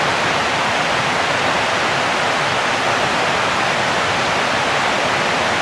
Towson, MD, USA - Over the Water
Boom pole held out over the waterfall of the dam at Lake Rowland.